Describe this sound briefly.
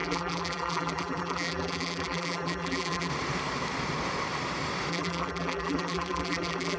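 Rental go-kart's Honda 270cc four-stroke engine running hard under racing, its pitch slowly rising and falling as the kart speeds up on the straights and slows for the corners.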